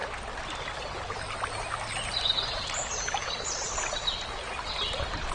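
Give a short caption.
A small stream babbling steadily, with birds giving short high chirps in scattered groups over it.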